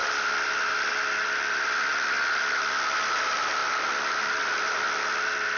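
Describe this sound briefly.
Paramotor engine and propeller running steadily in flight: a loud, even drone with a steady high whine over it.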